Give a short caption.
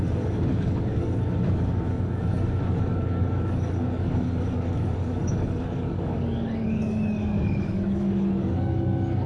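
Mercedes-Benz O530 Citaro city bus idling at a standstill: its diesel engine runs steadily, with small shifts in pitch.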